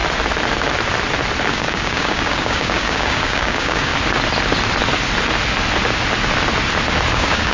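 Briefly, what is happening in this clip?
Steady rain, a dense patter of drops hitting wet surfaces.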